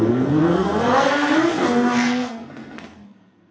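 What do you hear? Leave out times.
Lamborghini Aventador SVJ's V12 idling.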